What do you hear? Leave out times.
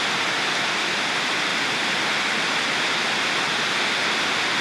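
Torrential rain, with sheets of runoff pouring off the edge of a tiled roof and splashing into standing floodwater: a loud, steady rushing of water.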